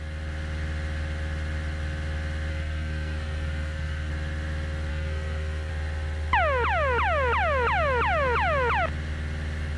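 Cessna 172's piston engine droning steadily in the cockpit. Just past halfway, an emergency locator transmitter alarm sounds for about two and a half seconds as a rapid run of falling tones, about four a second, then cuts off: the ELT was set off by an accidental press of its button with a gloved hand and switched off again.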